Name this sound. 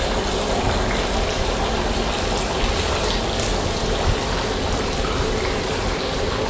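fountain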